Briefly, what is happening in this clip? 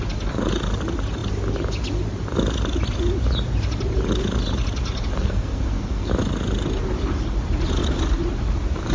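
Cat purring steadily at close range while being stroked, a low continuous rumble.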